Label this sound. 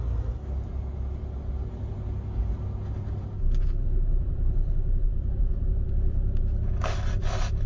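bus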